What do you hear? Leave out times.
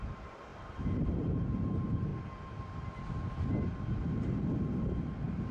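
Air Canada Boeing 787's jet engines at takeoff power on the runway roll.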